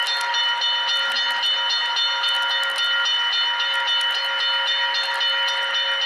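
Model railroad freight train of hopper cars rolling by, its wheels clicking over the rail joints, over a steady high-pitched whine.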